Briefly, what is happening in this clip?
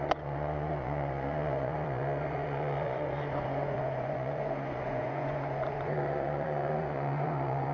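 Off-road 4x4 engine running steadily under load as the vehicle crawls up a steep dirt track.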